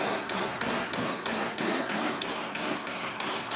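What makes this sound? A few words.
hammer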